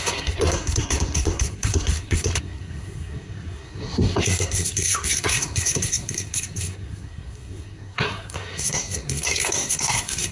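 Metal fork stirring butter and milk in a small stainless-steel saucepan, clinking and scraping against the pan's sides in three spells of quick taps.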